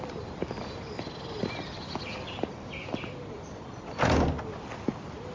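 A single heavy door thud about three and a half seconds in, typical of a wooden front door being shut or pulled to. Under it, a pigeon coos over and over in the background.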